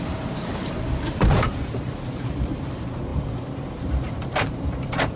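A Ram ProMaster-based camper van door slammed shut once, about one and a half seconds in, hard enough to close it fully so the locks will engage. Two short sharp clicks follow near the end.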